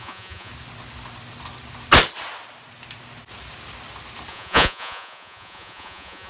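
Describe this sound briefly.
Ruger Wrangler single-action .22 LR revolver fired one shot at a time.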